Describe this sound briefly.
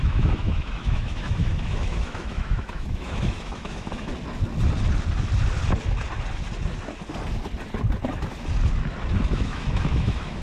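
Wind buffeting the microphone over the tyre noise of a mountain bike riding a muddy, snowy trail, with scattered knocks and rattles from the bike.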